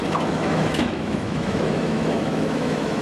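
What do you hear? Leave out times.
Hydraulic excavator with a demolition shear tearing up the steel plating of a tank's floating roof: the engine and hydraulics run steadily under repeated sharp metal clanks and squealing.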